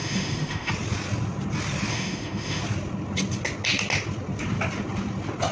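Hands clapped together a few quick times near the middle to knock flour off them, three or four sharp slaps with the first the loudest, over faint rubbing of hands on a floured log of cinnamon-roll dough.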